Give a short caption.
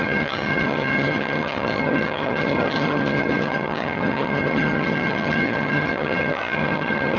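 KiwiRail freight wagons rolling past close by, with steady rumbling wheel-on-rail noise and a regular clickety-clack of wheels over rail joints.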